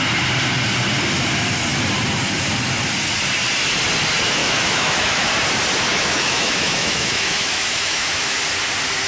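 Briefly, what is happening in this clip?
Jetpack's thrust running at full power: a loud, steady rushing roar with no rise or fall.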